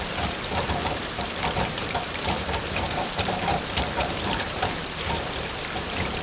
Soundscapes > Nature
Rain & Water Going Through a Roof Duct
The Sound of Rainwater going through a Roof Duct with Heavy Rain in the Background. Recorded with a ZOOM H6 and a Sennheiser MKE 600 Shotgun Microphone. Go Create!!!
Storm, Rain, Nature, Enviroment, Water